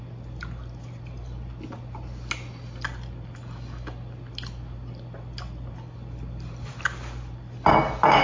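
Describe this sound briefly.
A person chewing sauce-soaked breaded plant-based chicken nuggets, with scattered small mouth clicks over a faint steady low hum.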